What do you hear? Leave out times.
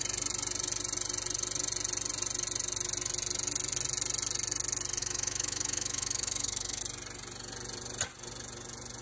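Century C 35mm film projector running: a steady mechanical hum and whir from its motor and mechanism, growing louder as the sound comes closer.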